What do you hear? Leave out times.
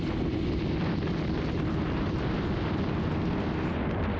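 A superbike's engine runs at a fairly steady cruising speed, its note shifting slightly now and then, under a heavy, continuous rush of wind and rain noise on the camera microphone.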